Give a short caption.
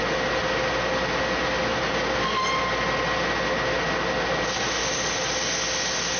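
Tanaka LMXVIIZ 6 kW laser cutting machine cutting 3/8-inch mild steel.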